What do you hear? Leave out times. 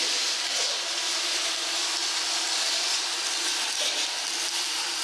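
Power drill spinning a large Velcro-backed sanding disc against crushed-stone inlay set in a camphor laurel bowl, sanding the stone down level with the wood. The abrasive grinding hiss and the drill's motor whine run steadily.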